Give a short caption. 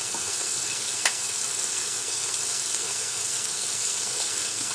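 Steady sizzle of ribeye steak frying in a pan on low heat. A metal spoon clinks and scrapes against a steel saucepan a few times as cooked potatoes are spooned out.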